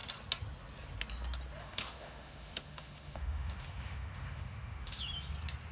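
Pot of bagels boiling over a wood fire: scattered sharp pops and clicks over a low rumble, thinning out about halfway through, with a couple of short bird chirps near the end.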